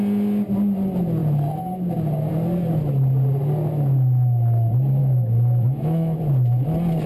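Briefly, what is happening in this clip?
A Renault Clio Ragnotti race car's four-cylinder engine, heard loud from inside the cabin. It is driven hard, its pitch climbing and dropping again and again through gear changes and corners.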